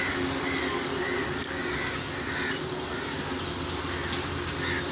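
A small bird chirping over and over, about four or five quick rising chirps a second, over a faint steady low hum.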